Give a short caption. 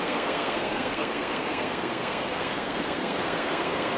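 Rough inlet water and breaking surf rushing steadily, with wind buffeting the microphone.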